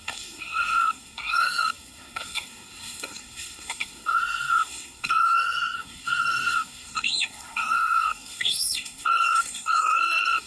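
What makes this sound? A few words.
monkey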